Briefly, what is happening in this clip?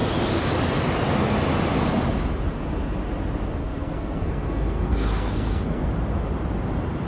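Steady rushing hiss of wind and moving water at a lagoon mouth opening into the surf.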